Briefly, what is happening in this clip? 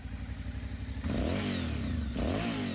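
Suzuki V-Strom 650's V-twin engine idling steadily.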